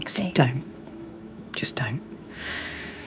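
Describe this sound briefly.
Soft, whispered speech between two women in two short phrases.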